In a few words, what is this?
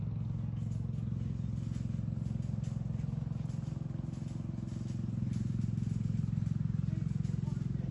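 engine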